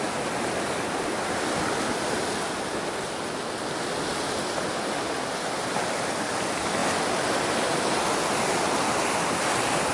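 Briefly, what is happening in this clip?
Sea surf breaking and churning against coastal rocks: a continuous rush of foaming water that swells and eases slowly.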